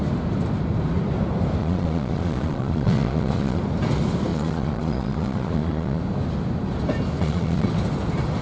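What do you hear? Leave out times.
Freight train of covered hoppers and tank cars rolling past close by: a steady rumble of steel wheels on the rails, with occasional knocks.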